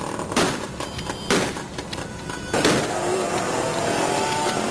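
Gunshots fired into the air by a crowd in celebration, a handful of sharp shots a second or so apart, over continuous crowd noise with men shouting.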